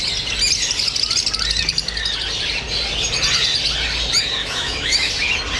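A cage of lutino rosy-faced lovebirds chirping, many birds at once: dense, shrill, overlapping calls.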